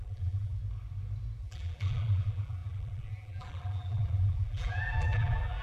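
Volleyball rally in an echoing gym. The ball is hit sharply about one and a half seconds in and again near the end, and players call out shortly before the end, all over a steady low rumble.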